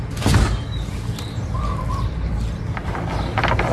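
Mud-caked freshwater snail shells clattering as they are handled and dropped into a plastic mesh bag, with a sharp rattle about half a second in and a quick cluster of clicks near the end. A bird chirps faintly in between.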